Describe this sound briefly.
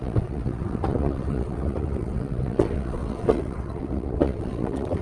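Train passing on the rails with a steady rumble, its wheels clicking sharply over rail joints several times.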